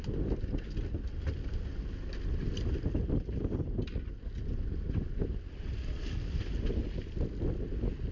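Wind buffeting the microphone on a boat at sea: a loud, steady low rumble with scattered small knocks.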